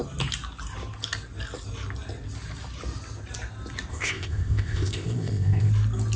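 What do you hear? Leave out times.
Mouth-close chewing and crunching of chocolate gingerbread cookie, with small crisp clicks throughout.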